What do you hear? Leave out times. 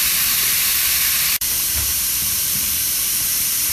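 L.O.L. Pearl Surprise baking-soda seashell fizzing as it dissolves in a pot of water.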